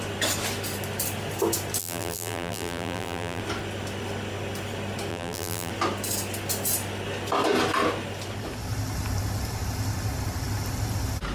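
Kitchen utensils and cookware clinking and clattering: a scatter of light clicks, a louder clatter about seven and a half seconds in, and more clicks near the end, over a steady low hum.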